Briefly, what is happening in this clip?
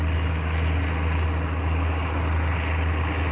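Low, steady drone of bomber aircraft engines, growing slowly louder.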